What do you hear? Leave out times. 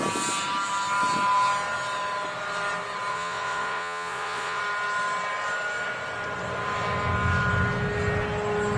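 Radio-controlled model airplane engine and propeller running in flight.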